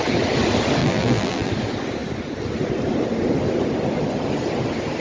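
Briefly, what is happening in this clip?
Sea waves breaking and washing up a shingle beach, with wind buffeting the microphone.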